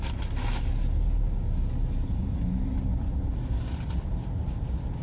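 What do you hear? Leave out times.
Car engine and road noise heard from inside the cabin as the car pulls away, a steady low rumble.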